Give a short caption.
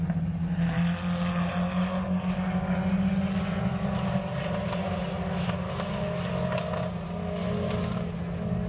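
A single dirt-track race car's engine running hard through a timed lap, its pitch rising and falling as it accelerates down the straights and lifts for the turns.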